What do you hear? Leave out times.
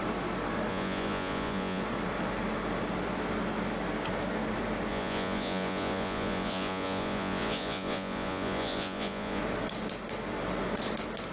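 Steady hum of a laser welding machine's cooling fan.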